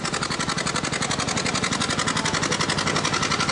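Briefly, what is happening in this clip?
Machinery on a fishing boat running with a fast, even pulsing rhythm.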